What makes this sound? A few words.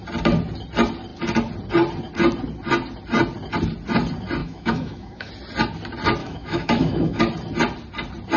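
carving chisel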